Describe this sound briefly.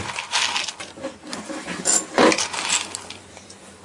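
Metal spoon clinking against glass as pumpkin seeds are scooped from a glass jar and dropped into a glass bowl, with several sharp knocks.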